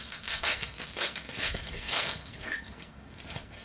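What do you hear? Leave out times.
Plastic trading card pack wrapper crinkling as the pack is opened and the cards are pulled out: irregular crackles.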